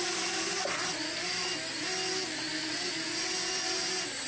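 Holy Stone HS340 mini drone's four small brushed motors and propellers whining in flight, the pitch stepping up and down as the throttle changes while it performs a flip.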